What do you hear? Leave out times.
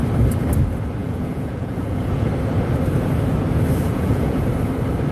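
Steady low rumble of a car driving on a slushy, snow-covered road, heard from inside the cabin.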